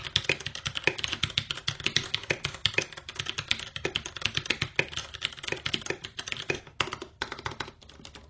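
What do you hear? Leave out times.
Fast typing on a Ducky x Varmilo Miya Pro 65% mechanical keyboard with Cherry MX Silver linear switches and Tai Hao keycaps, a dense run of key presses bottoming out. It has a solid sound.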